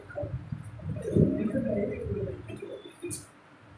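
A pigeon cooing, a low wavering call starting about a second in, over quiet classroom room noise.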